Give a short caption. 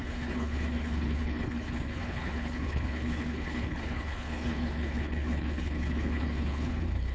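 Narrowboat diesel engine running steadily at low revs in reverse gear, a constant low hum with a faint steady whine above it.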